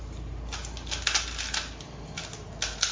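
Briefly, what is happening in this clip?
GAN 356i 3x3 smart cube being turned quickly during a speedsolve: runs of rapid plastic clicks and clacks as the layers snap round, broken by short pauses.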